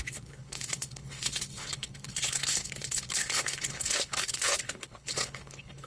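A trading card pack's wrapper being torn open and crinkled by hand: a run of irregular sharp crackles, busiest from about two and a half to four and a half seconds in.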